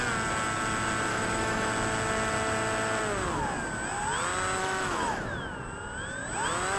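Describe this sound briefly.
Electric RC plane's motor and propeller whining, picked up by the plane's own onboard camera. The pitch holds steady.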